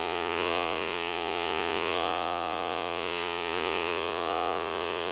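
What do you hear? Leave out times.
Two-stroke backpack brush cutter running, its engine pitch rising and falling over and over as the metal blade sweeps through grass.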